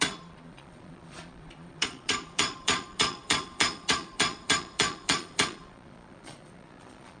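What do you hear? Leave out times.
Hand hammer striking a carving chisel into red-hot Damascus steel held in a vise, hot-carving the metal.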